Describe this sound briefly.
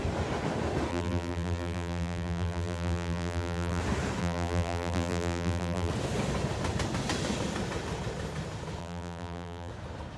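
CSX freight cars (coal gondolas, tank cars, a boxcar and covered hoppers) rolling past at trackside, steel wheels clattering over the rail joints.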